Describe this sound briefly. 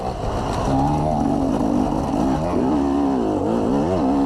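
Dirt bike engine revving up and down again and again as it rides a rough trail, with knocks and jolts mixed in.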